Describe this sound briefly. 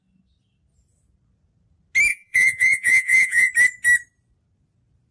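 Orange-headed thrush calling.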